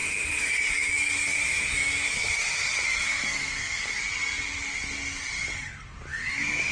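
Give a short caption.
A high-pitched motor whine with a hiss over it.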